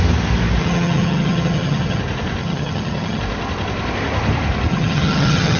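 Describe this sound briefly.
Kawasaki Ninja 400's parallel-twin engine idling with a steady low rumble.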